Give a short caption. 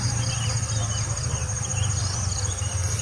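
Insects trilling steadily in a high, thin pitch.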